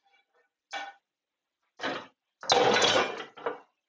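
Spatula knocking and scraping against a frying pan while sauce is served onto plates: two short knocks, then a longer, louder clatter of spatula and pan about three seconds in, and a last knock.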